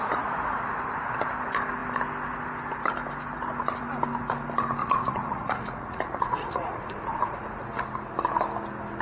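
Pickleball paddles striking a hard plastic ball: a quick, irregular run of sharp pops through a rally, the loudest about halfway through, with faint voices behind.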